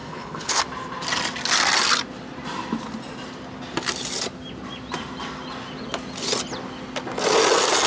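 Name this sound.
trowel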